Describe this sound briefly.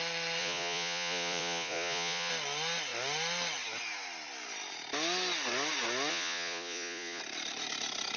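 Large chainsaw cutting through a conifer log freehand.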